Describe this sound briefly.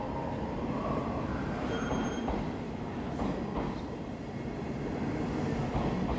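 24-series sleeper coaches rolling slowly past on the rails: a steady rumble with wheels knocking over rail joints now and then and a few brief high wheel squeals.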